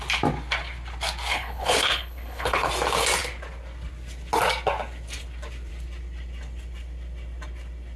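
Metal parts of a Ford 8N tractor carburetor clicking and rattling as the two halves are fitted together by hand: a few separate clicks and short rattles, mostly in the first half.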